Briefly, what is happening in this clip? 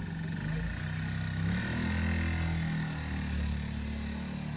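Small engine of a loaded cargo motor-tricycle running and revving as it pulls away, its pitch rising and falling.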